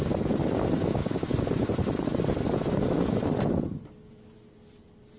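Rear AC blower of a Toyota Grand New Avanza blowing hard through the vent, with a paper tissue fluttering in the air stream. About three and a half seconds in there is a click and the airflow dies away, leaving only a faint steady hum: the blower cutting out, as it does on speeds 1 and 2 when the blower resistor has burnt open.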